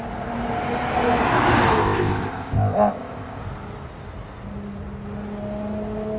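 Mercedes-AMG C43 (W205) twin-turbo V6 with a CGW valved cat-back exhaust, valves open, driving past under acceleration. The exhaust note swells to its loudest about one and a half seconds in, drops in pitch as the car goes by, and has a short loud burst just after.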